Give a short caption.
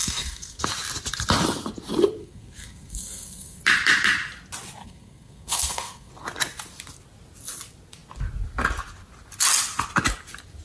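Small plastic glitter and sequin containers being handled, their lids clicked open, and sequins and glitter shaken out onto soft clay.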